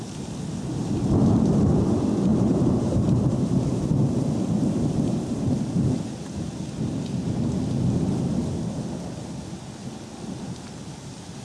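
Thunder rumbling long and low, swelling about a second in, rolling for several seconds with a second swell, then slowly dying away, over a steady hiss of rain.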